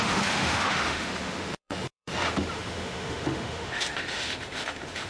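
A Range Rover driving past on a road, its engine and tyre noise loud for about two and a half seconds before it cuts off. After that it is quieter, with a few light clicks and knocks as a car door is opened.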